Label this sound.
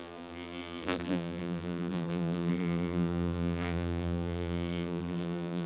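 freezer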